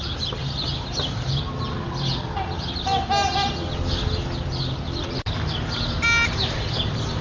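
Small birds chirping in quick, repeated high peeps throughout, with a louder pitched call about three and a half seconds in and another short, loud call about six and a half seconds in.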